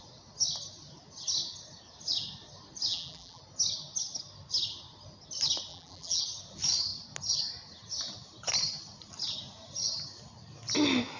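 A small bird repeating a short, high chirp that falls in pitch, about once or twice a second, with a few sharp clicks between. Near the end a person coughs.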